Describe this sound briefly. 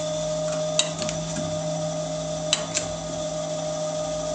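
Jones & Shipman 540AP surface grinder running with its hydraulic power feeds engaged.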